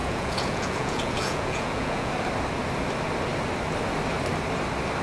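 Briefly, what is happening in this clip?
Steady rain, a dense even hiss that does not let up.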